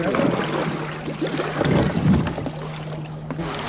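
Ambience aboard a boat on a lake: a steady low hum, with water and wind noise and faint voices in the background.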